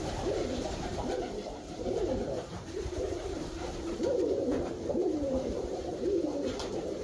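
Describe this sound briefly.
Alföldi-Körösi tumbler pigeons cooing in a low, continual murmur.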